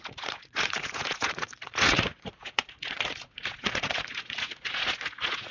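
Thin clear plastic bag crinkling and crackling as hands work an item out of it, with a louder crackle about one and a half seconds in.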